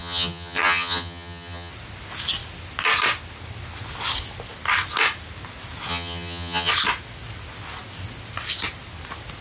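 Stiff cardboard oracle cards being handled one at a time: short, soft taps and slides of card on card, about half a dozen spaced irregularly over faint room tone.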